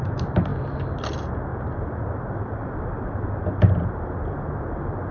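A few light clicks and taps of small tools and parts being handled during a phone screen repair, the loudest about three seconds in, over a steady low hum.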